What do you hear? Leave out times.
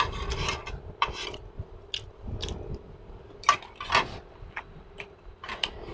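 Close-miked mukbang eating sounds: chewing and wet mouth smacks with sharp clicks and clinks of an eating utensil, scattered irregularly, over low rumbling handling noise.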